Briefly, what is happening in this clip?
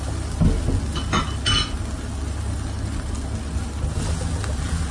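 Freshly added chopped tomatoes sizzling in oil with fried onions and spices in a frying pan, stirred with a wooden spatula.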